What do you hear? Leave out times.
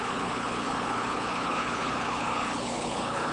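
Band sawmill's engine idling.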